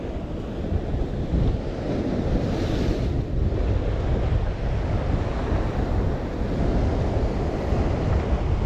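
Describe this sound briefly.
Sea surf breaking and washing against rocks, under strong wind buffeting the microphone with a heavy rumble.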